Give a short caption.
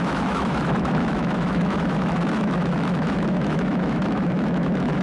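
Space Shuttle Columbia's three liquid-hydrogen main engines firing together in a static test on the launch pad.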